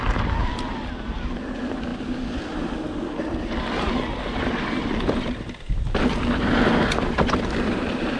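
Specialized Turbo Levo SL e-mountain bike rolling fast down a dirt trail: wind rushing over the microphone and knobby tyres on dirt, with a steady low motor hum underneath. The sound drops out briefly about five and a half seconds in.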